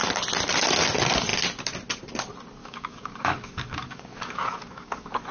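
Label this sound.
mechanical keyboard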